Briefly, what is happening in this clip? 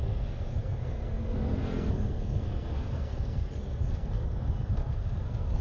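Wind rumbling steadily on a GoPro Max action camera's microphone while riding a bicycle.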